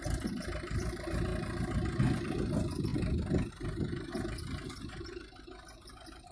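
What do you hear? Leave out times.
Mahindra tractor's diesel engine running steadily.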